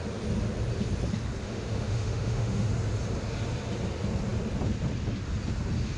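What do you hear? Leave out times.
Indian Railways express train running at speed, heard from onboard: a steady rumble of coach wheels on the rails.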